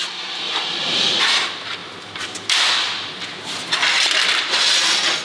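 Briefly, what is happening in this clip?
Flat steel plate being slid and dragged over a workbench: a sharp metallic clank.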